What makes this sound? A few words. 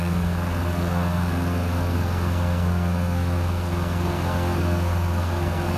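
airplane engine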